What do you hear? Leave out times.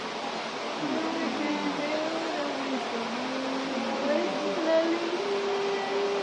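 A faint voice with long, drawn-out pitched tones that step and glide slowly, over a steady hiss.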